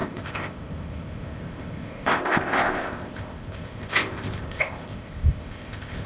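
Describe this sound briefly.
Glass balcony-enclosure panels rolling and scraping along their track as they are slid open and shut, in three runs.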